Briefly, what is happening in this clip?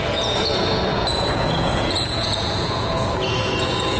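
Basketballs dribbling on a gym's hardwood floor, with many short, high sneaker squeaks. The sound carries the echo of a large hall.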